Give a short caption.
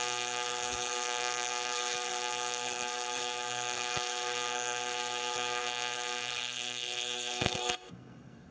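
AC TIG welding arc on aluminum from an HTP Invertig 221, set to 125 Hz AC frequency, giving a steady buzz with faint crackles.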